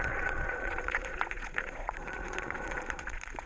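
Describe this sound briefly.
Muffled underwater sound picked up by a camera in a waterproof housing.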